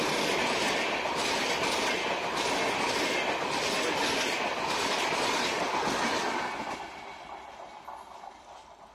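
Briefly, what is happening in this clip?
Indian Railways passenger coaches rolling past at speed, their wheels clattering over the rail joints.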